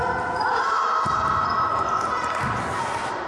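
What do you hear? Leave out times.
Indoor volleyball rally: players' drawn-out shouts and calls over the volleyball being struck.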